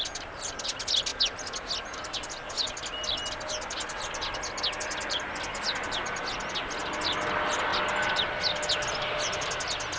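Small birds chirping rapidly, many short falling chirps a second. From about halfway the faint, steady whine of an approaching jet airliner's engines, an Embraer E190 on landing approach, grows slowly underneath.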